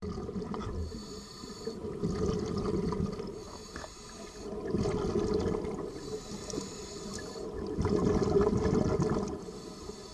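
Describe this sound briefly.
Scuba diver breathing through a regulator underwater, heard through the camera housing.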